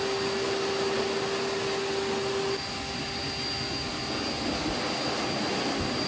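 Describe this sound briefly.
Electric dog blower drying a wet husky's coat, running steadily with a rush of air and a steady motor whine.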